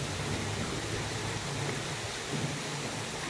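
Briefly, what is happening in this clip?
Water falling down a stone wall at a watermill: a steady rushing splash.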